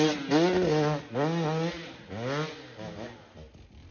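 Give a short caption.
Off-road dirt bike engine revving hard as it accelerates past.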